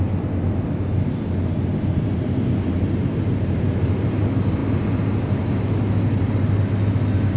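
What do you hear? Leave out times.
Iron ore crushing and screening plant running, heard in cut sections.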